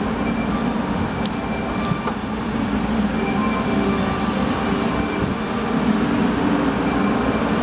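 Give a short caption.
381 series electric train moving slowly past along a station platform: a steady, loud rumble of motors and wheels on the rails.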